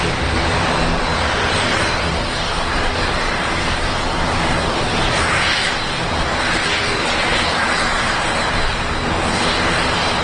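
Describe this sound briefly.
Aircraft engines running.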